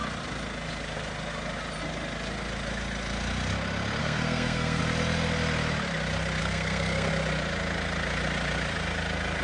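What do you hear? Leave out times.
Hyster forklift engine running steadily.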